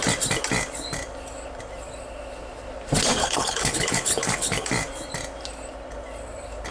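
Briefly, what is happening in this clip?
Small Philip Duclos Odds n Ends hit-and-miss model engine spun over by hand at its flywheels.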